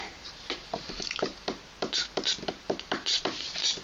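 A sharp mouse click right at the start, then a run of light, irregular clicks and ticks, several a second.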